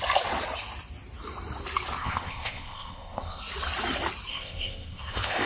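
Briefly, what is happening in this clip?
Shallow river water sloshing and splashing in uneven bursts as a person wades knee-deep through it.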